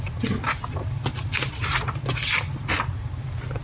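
Paper rustling as the pages of a softcover workbook are handled and turned by hand, a string of short brushing swishes over a steady low hum.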